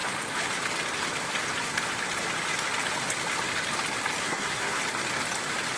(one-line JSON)
{"title": "E 47th St, New York, NY, USA - Small waterfall in Midtown, NYC", "date": "2022-08-23 13:25:00", "description": "Sounds from a small waterfall next to the Holy Family Roman Catholic Church, Midtown, NYC.", "latitude": "40.75", "longitude": "-73.97", "altitude": "43", "timezone": "America/New_York"}